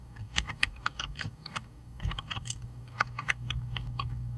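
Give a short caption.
Computer keyboard typing: quick, irregular runs of keystrokes with short pauses between words, over a faint steady low hum.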